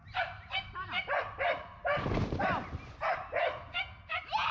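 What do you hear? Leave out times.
A dog barking excitedly in fast runs of short, high barks.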